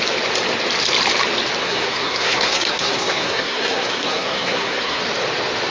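Steady rush of river water around a person wading chest-deep, with a few small splashes about half a second in and again around two and a half seconds in.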